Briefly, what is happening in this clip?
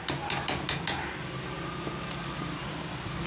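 A metal fork stirring thick batter in a stainless steel bowl, scraping the bowl and striking its side in sharp clinks now and then, some in quick runs of three or four.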